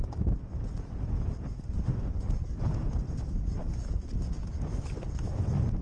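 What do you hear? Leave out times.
Horses galloping over grass, heard from the saddle: the ridden horse's hoofbeats, with other horses galloping close alongside.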